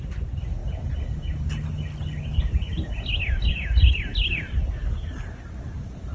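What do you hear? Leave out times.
Small songbird chirping in two runs of quick, falling notes, over a faint low rumble.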